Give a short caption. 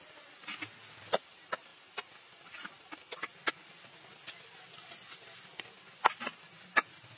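Scraping and rubbing on packed earth as hands and simple tools shape and smooth earthen benches and walls.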